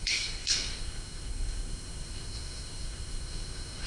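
Two sharp clicks about half a second apart, near the start, from a lighter's igniter as a candle is lit. A steady low hum runs underneath.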